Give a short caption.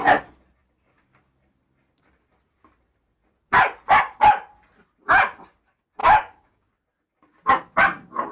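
Three-month-old springer spaniel puppy play-barking: about a dozen short, loud barks in clusters with quiet pauses between.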